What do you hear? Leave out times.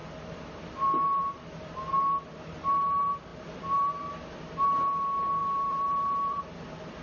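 Whistling at a single pitch in short, irregularly spaced notes, each bending up slightly.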